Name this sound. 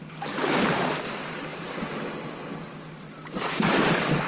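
waves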